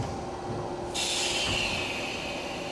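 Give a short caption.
Odakyu 1000 series electric train at the station platform.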